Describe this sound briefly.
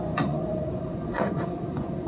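About five sharp, separate knocks and clicks on a wooden counter.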